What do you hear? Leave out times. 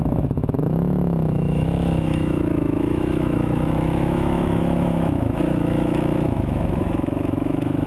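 Dirt bike engine running at low speed on a rough trail, its note rising and falling with the throttle.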